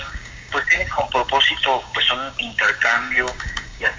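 A man speaking Spanish, his voice carried over a telephone line.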